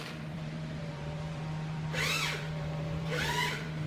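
Cement 3D printer running, with a steady low hum. There is a click at the start and three short whines that rise and fall in pitch, about two, three and a half and four seconds in.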